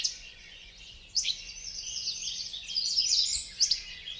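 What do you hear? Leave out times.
Birds singing in a steady chorus: quick chirped and trilled phrases of rapid repeated notes, following one another with hardly a pause.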